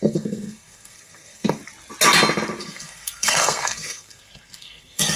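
Metal cookware and utensils clattering and scraping in a few short, rough bouts, the loudest about two seconds in.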